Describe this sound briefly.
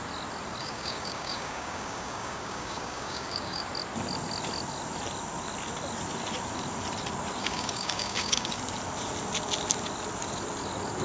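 Crickets chirping.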